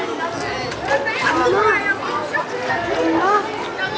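Children's voices calling and chattering, no clear words, over outdoor street ambience.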